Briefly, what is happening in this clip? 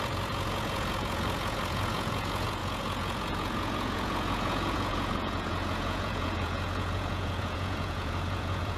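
Ford 7.3-litre turbo-diesel V8 running steadily at idle.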